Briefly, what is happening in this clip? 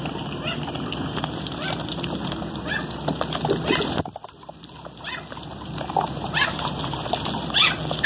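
Domestic pigeons cooing low while feeding, with many quick sharp clicks of beaks pecking at grain.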